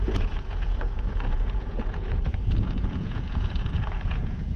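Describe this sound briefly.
Gravel bike rolling over a dirt and rock trail: tyres crunching, with rattles and occasional sharp knocks from the bike. A constant low wind rumble sits on the GoPro's microphone.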